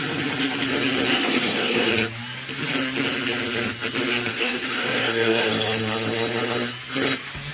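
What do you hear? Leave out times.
High-speed handheld rotary tool with a coarse sanding drum running steadily and grinding inside the transfer port of an Echo CS-670 chainsaw cylinder.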